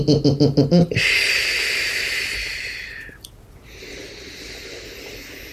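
A man laughing in a quick burst of about eight short pulses, followed by a long breathy exhale that fades away over the next two seconds, then a fainter breath.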